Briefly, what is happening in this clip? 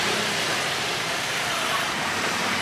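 Street ambience of steady passing road traffic and vehicles running, with faint voices of people nearby.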